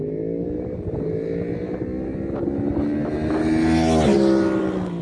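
Motorcycle engine passing by at speed: its note rises slowly as it closes in, is loudest about four seconds in, then drops sharply in pitch as it goes past.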